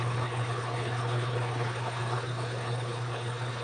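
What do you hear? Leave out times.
Metal lathe running steadily under power, turning a shoulder on a metal bar: a loud, even motor-and-gear hum with a few fainter steady whines above it.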